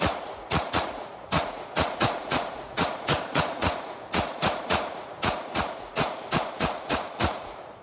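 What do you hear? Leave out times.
Taurus PT111 9mm pistol with a 30-round extended magazine fired semi-automatically in rapid succession.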